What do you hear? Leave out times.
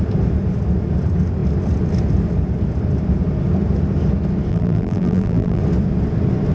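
Cabin noise of an Airbus A340-600 taxiing: a steady low rumble from its four Rolls-Royce Trent 500 engines and the airframe, with faint ticks and rattles over it.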